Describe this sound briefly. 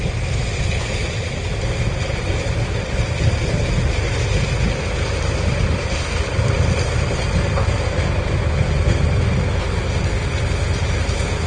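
Case sugarcane harvester and New Holland 3630 tractor engines running steadily together while cutting and loading cane.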